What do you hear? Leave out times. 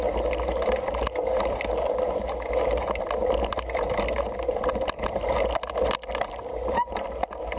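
Single-speed 29er mountain bike rolling over a dirt trail, heard through the ride camera's microphone: steady wind rumble and tyre noise.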